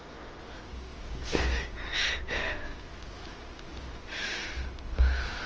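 A person's quick, short breaths and snorts through the nose: a cluster of puffs about a second in, and two more about four and five seconds in.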